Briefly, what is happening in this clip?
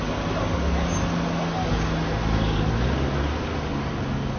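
Street traffic noise with a bus engine running as it drives past close by.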